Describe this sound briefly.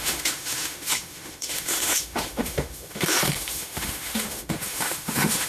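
Boxes and packaged goods being handled and moved: rustling cardboard and plastic with several irregular knocks and thumps.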